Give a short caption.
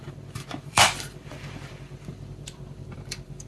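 Plastic squeeze bottles of bathroom liquids, shower gel among them, squeezed and squirted into a glass bowl. There is an irregular run of short squirts, squelches and knocks, a few of them much sharper than the rest.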